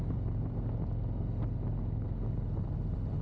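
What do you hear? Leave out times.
Motorcycle engine running steadily while riding at road speed, with a continuous rush of wind and road noise.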